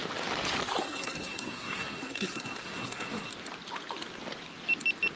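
Creek water running steadily, with a few faint ticks and, about five seconds in, three short high peeps in quick succession.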